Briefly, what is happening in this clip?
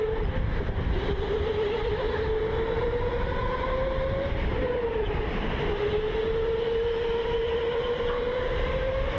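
Electric go-kart motor whining, heard from on board.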